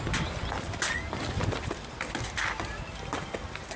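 Footsteps of people stepping down a minibus's door steps onto the ground: a string of irregular knocks, the sharpest about a second in.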